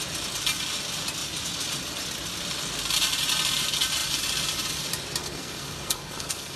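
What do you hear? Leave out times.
MWCA Mini Wrap pillow-pack candy wrapping machine running on a hard-candy test: a steady mechanical hum under a constant patter of clicks and clinks from the hard candies in its rotary feed bowl and infeed track, with a few stretches of louder hissing noise.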